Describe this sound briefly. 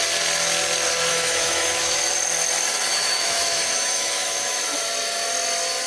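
Electric 450-size RC scale helicopter with a Bell 206 Jet Ranger body in flight, a steady high motor and rotor whine.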